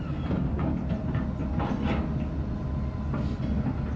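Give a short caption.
Diesel engine of an XGMA tracked hydraulic excavator running steadily under load, with repeated knocks and cracks as it tears out brush and small trees.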